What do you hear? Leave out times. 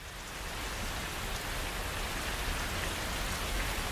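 Rain falling.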